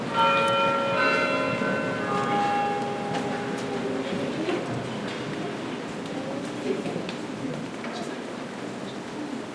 Catalpa Ave, Ridgewood, NY, USA - St. Matthias Church in Ridgewood, NY
Sunday Mass at St. Matthias Church in Ridgewood, NY.
Zoom h6
United States of America, November 2020